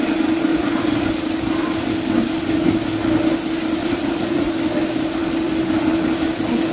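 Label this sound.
air compressor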